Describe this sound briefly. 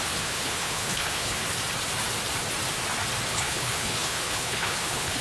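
Heavy rain falling steadily, an even hiss with the odd sharper drop tick.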